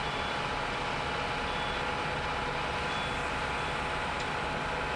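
Steady drone of a bus's engine and tyres on a wet highway, heard from inside the cabin at cruising speed, with a thin steady whine under it.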